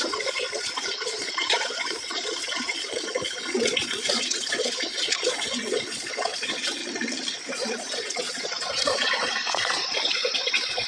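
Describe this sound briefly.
Water running and trickling steadily, with a couple of faint clicks.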